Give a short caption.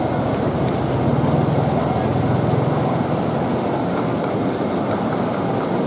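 Steady vehicle engine and traffic noise.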